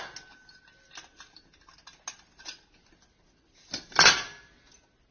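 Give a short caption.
Irregular metal clicks and clinks of small fence clamps, a bolt and chain link wire being handled against steel pipe.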